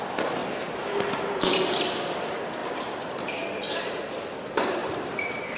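Tennis ball being struck by rackets and bouncing on a hard court in a doubles rally, several sharp hits about a second apart echoing in a large hall, with short high squeaks of players' shoes on the court.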